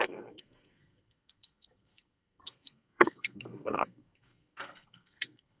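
Irregular, scattered clicks and taps of a computer keyboard and mouse, with a brief rustle near the start and another about three and a half seconds in.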